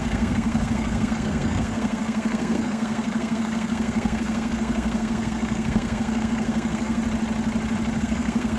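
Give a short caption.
2022 Cummins X15 inline-six diesel engine idling steadily, heard from beside its open engine bay: an even drone with one strong steady hum.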